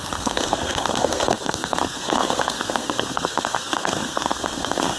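Irregular light crackling clicks, scattered unevenly through the whole stretch over a faint hiss.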